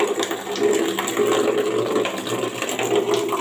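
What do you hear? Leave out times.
Tap water pouring in a thin stream into a part-filled plastic basin, splashing steadily.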